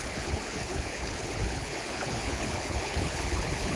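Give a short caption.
Shallow rocky river flowing over stones: a steady rushing of water with a heavy low rumble underneath.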